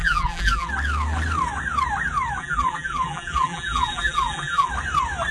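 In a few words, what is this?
siren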